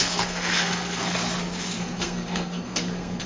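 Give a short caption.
Scattered light clicks, taps and short rustling noises over a steady low hum, with a few brief louder rustles.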